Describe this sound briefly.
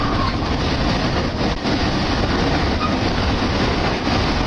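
Steady running noise of an electric train heard from inside the passenger car: a loud, even rumble of wheels on rails at speed.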